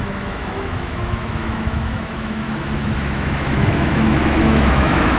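A wind band practising in a nearby hall, heard from outdoors, holding long sustained notes. Under it a low rumble grows louder from about halfway through.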